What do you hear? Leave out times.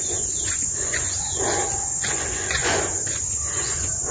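Steady high-pitched buzz of insects in the vegetation.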